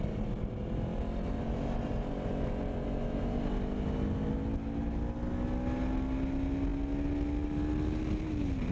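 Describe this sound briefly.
Kawasaki Ninja 250R's parallel-twin engine running on the road.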